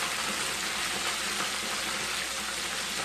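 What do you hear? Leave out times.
Salted fish pieces frying in hot oil in a frying pan: a steady sizzle.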